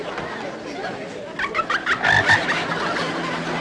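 A frog croaking in a quick run of short croaks about one and a half seconds in.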